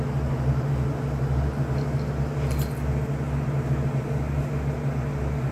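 Steady low hum of room background noise, like a fan or appliance running, with a faint click about two and a half seconds in.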